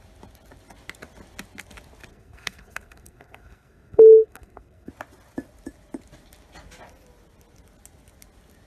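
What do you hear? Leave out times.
Cockatiel pecking seed from a dish: scattered light clicks and taps of its beak on the seed and dish, in small runs of three or four taps.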